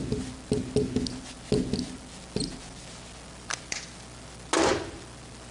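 Dry-erase marker squeaking on a whiteboard in a quick run of short strokes as letters are written, dying away after about three seconds. One louder short noise comes near the end.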